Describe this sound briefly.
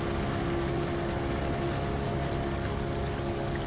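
Outrigger fishing boat's engine running steadily at cruising speed, mixed with a steady rush of wind and water.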